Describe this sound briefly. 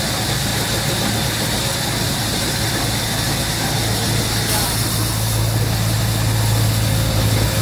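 Large vertical band saw ripping a long squared timber beam: a steady high hiss of the blade cutting through the wood over the running machine.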